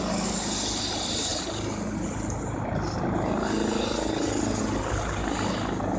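Rescue helicopter's engine and rotor drone heard from a distance, steady, under wind noise.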